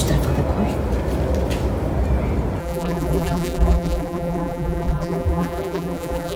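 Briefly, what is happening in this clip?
Hands pressing potting soil down around a small succulent in a cup-shaped pot: faint scattered rustles and a few light clicks over a steady low hum.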